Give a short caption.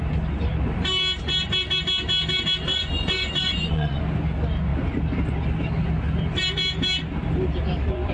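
A coach's horn sounding in about seven bursts of rapid, many-toned beeps, over the steady drone of the diesel engine and road noise heard from inside the cabin.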